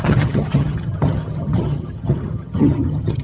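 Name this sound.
horse hooves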